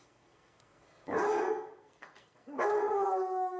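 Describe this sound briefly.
Two basset hounds howling back and forth, about a dozen long howls with short pauses between them, each starting abruptly and sliding slowly down in pitch.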